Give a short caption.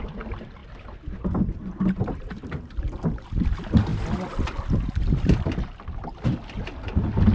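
Wind buffeting the microphone and water sloshing against the hull of a small fishing boat, with scattered knocks and thumps from the deck and tackle while a fish is fought on rod and reel.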